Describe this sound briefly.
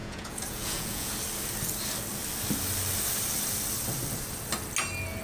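Fat sizzling on a hot flat-top griddle, a steady hiss.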